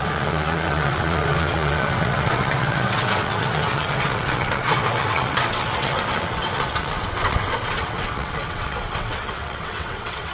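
Claas tractor's diesel engine pulling a Horsch cultivator through dry soil: a steady low engine drone under the rattle and ticking of the tines and frame. From about three and a half seconds in, the rattle becomes denser, and it eases off slightly near the end.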